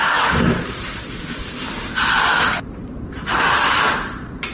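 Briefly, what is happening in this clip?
Trowel scraping and spreading a cement-based mix across a wall in repeated irregular strokes, each a rasping scrape.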